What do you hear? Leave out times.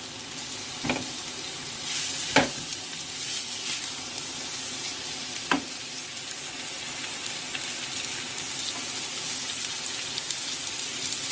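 Sliced onions frying in soybean oil in a nonstick pan: a steady sizzle as a spatula stirs them.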